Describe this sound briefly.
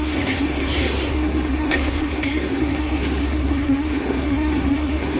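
Gur ke pude (jaggery-dough pancake) frying in oil on a tawa, sizzling steadily.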